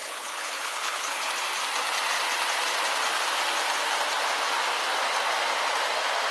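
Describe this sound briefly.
Gauge 1 live-steam model of an LNER A3 locomotive running past with its coaches: a steady rush of wheel-on-rail and running noise with a faint rapid ticking.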